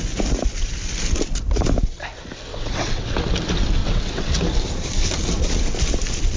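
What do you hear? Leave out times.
Mountain bike riding down a leaf-covered dirt trail: tyres rolling through fallen leaves with the bike rattling over bumps, and a steady low rumble of wind on the camera microphone.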